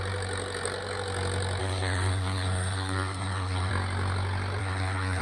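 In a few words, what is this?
tractor engine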